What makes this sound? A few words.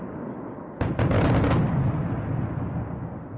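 fireworks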